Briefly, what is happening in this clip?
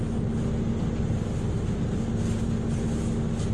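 Isuzu Erga Hybrid city bus heard from inside its cabin while under way: a steady low drone with one even hum held throughout, and faint light ticks and rattles here and there.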